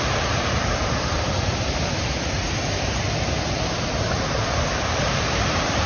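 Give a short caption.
Steady rushing of a waterfall, a constant broad white-noise roar whose level steps up and down a few times.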